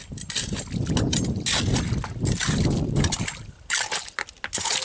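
Water splashing and sloshing in a small pool dug at a spring, in irregular bursts with a lull about four seconds in.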